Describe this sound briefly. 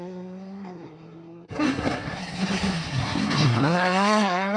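Rally cars driven hard on a tarmac stage, one after another: engines revving up and dropping as they brake and change gear, with tyre squeal. The sound jumps abruptly from car to car several times.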